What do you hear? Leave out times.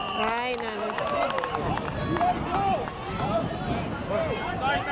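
Many voices shouting and calling over one another at a canoe polo match.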